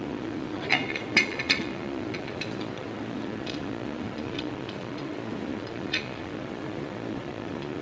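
Metal clinks of hand tools and drum-brake parts being handled while truck brake shoes are fitted, with a cluster of sharp clinks about half a second in and scattered lighter ones after. Under it runs a steady machinery hum.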